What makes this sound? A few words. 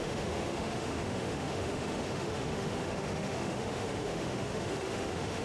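processing machinery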